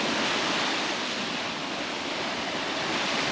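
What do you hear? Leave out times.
Sea surf washing onto a beach.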